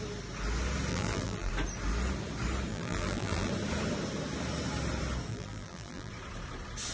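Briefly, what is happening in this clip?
Heavy diesel earthmoving machinery running, its low engine rumble swelling and easing as the load changes, with two brief hisses.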